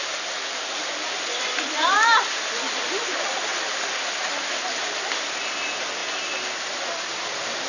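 A street fountain's water jets splashing as a steady hiss under the chatter of passers-by, with one short high-pitched cry about one and a half seconds in.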